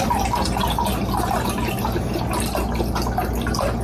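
Chicken stock pouring from a carton into a glass measuring cup, a faint liquid trickle and splash.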